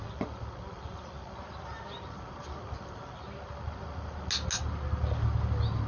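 Dog-training clicker pressed and released, two sharp clicks about a fifth of a second apart a little past the middle, marking the dog's correct response. A low steady rumble comes in just after.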